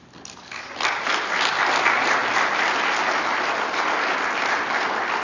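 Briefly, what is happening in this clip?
Church congregation applauding.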